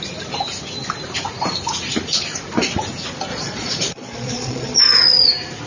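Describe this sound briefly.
Rainwater dripping and splashing onto wet concrete in irregular small drips.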